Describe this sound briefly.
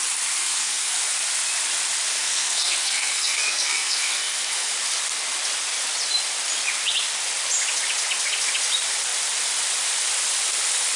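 Shallow, rocky river rushing steadily over stones, with small birds chirping now and then above the water noise.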